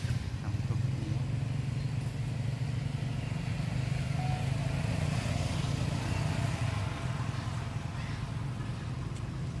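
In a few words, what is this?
engine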